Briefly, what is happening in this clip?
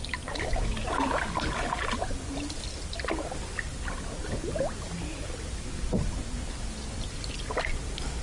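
Kayak paddle strokes on calm river water.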